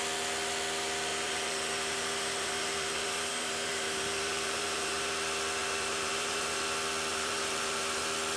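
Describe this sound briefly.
Milwaukee M18 FUEL 2912-20 cordless brushless SDS-plus rotary hammer hammer-drilling into concrete under full load.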